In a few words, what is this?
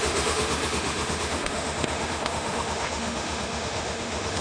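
motorcycle engine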